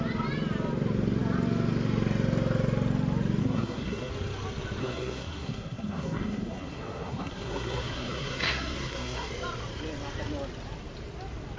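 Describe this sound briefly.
Busy market-street ambience: scattered voices of people and small motorbike engines.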